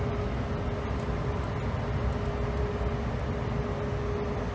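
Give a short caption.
Steady cockpit noise of a business jet on final approach with the landing gear down: a constant rumble of airflow and engine with a thin steady hum, and the right engine out after a bird strike.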